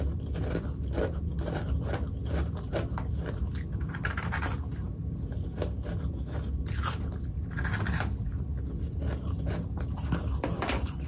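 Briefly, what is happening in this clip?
Close-up chewing and crunching of hard freezer frost: dense crackling crunches.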